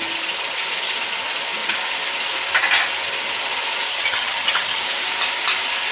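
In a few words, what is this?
stirring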